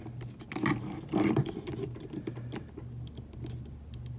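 Small clicks and rubbing of a plastic action figure handled by hand, its joints and jaw being worked, with two louder clicks about a second and one and a half seconds in.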